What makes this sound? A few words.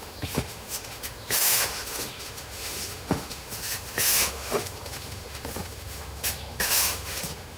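digging tool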